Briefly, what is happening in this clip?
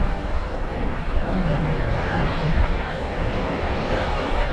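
Fishing boat's diesel engine drones steadily as the boat motors past, over water rushing at its bow, with wind buffeting the microphone.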